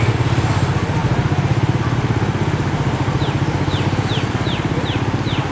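A small engine running steadily at low speed, with a fast even beat. From about halfway through, a bird repeats a short falling chirp about twice a second.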